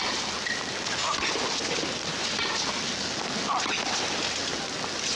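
Tennis rally: racket strikes on the ball come about every second and a quarter, five or six in all, over the steady hiss of the crowd and old broadcast audio.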